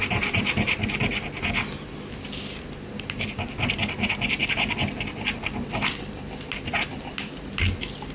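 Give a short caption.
Coin scraping the coating off a paper scratch card in quick, faint back-and-forth strokes.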